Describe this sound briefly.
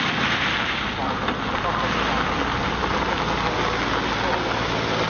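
Wind rushing across the microphone outdoors.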